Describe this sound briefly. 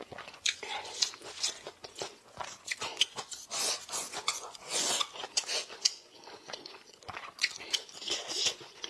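A person eating close to the microphone, biting and chewing at a braised pig's trotter: a continuous run of short clicks, smacks and crunches.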